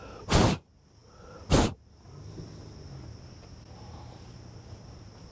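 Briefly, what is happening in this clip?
Steady high-pitched drone of an insect chorus.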